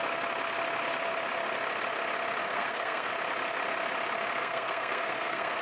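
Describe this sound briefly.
A heavy diesel engine running steadily, with a steady whine over it.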